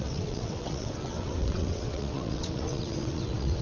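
Low wind rumble on the microphone, with faint bird chirps above it and one brief sharp tick about two-thirds of the way through.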